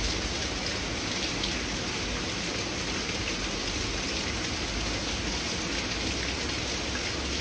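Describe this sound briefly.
Steady rain falling, an even hiss.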